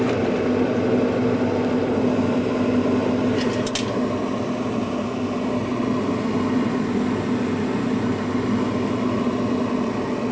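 Steady electric hum of a running freezer, even and unbroken, with a brief crackle of ticks about three and a half seconds in.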